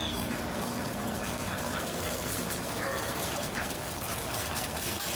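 Dogs moving about on dry leaf litter and wood chips: soft, scattered footfalls and rustling, with faint dog sounds.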